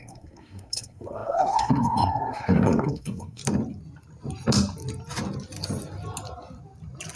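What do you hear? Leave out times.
Eating by hand: fingers mixing soft rice on ceramic plates, with wet mouth sounds and small clicks.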